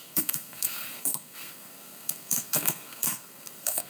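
Computer keyboard being typed on: irregular keystroke clicks in short runs with brief pauses between them.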